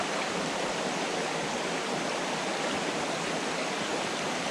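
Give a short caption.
Mountain stream water rushing, a steady even rush with no break.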